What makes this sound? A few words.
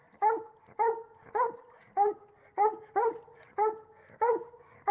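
dog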